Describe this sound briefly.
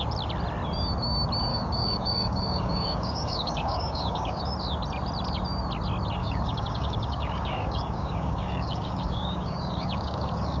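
Many small birds chirping densely and continuously over a steady low background noise.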